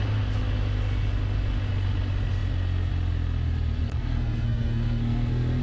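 Motorcycle engine running at a steady speed under a haze of wind noise, its note rising slightly near the end.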